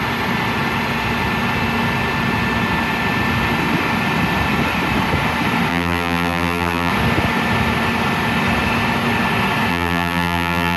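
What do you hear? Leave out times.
A bucket truck's 10.8-litre six-cylinder diesel engine running steadily to power the hydraulics while the aerial boom is raised, with several steady high whining tones over the engine.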